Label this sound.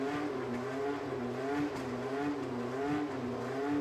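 race car engine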